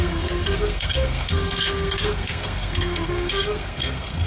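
Metal spatula scraping and clinking against a wok while chopped shallots, garlic, chillies, tomato and petai are stir-fried in hot oil. The oil sizzles steadily under irregular sharp clinks.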